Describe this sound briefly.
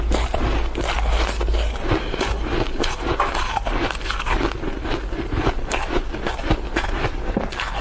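Close-miked biting and crunching of refrozen, snow-like ice: a dense, steady run of crisp crackles as mouthfuls are bitten off and chewed.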